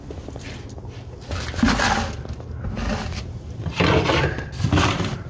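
Three scuffing footsteps on a vinyl-tile floor, about two, four and five seconds in.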